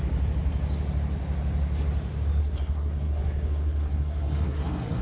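Sailboat's engine running steadily under way, a constant low throb.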